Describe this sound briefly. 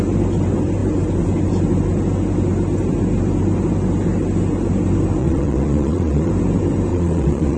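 Steady cabin noise of an airliner in flight: a constant low drone of engines and rushing air, unchanging throughout.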